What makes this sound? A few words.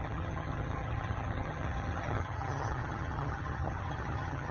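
construction machinery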